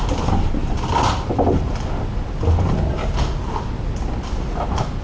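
Scattered clicks, knocks and rubbing from hands working a filter cover onto its housing in a skid steer's engine bay. The new filter is too stiff to seat, so the cover won't go on.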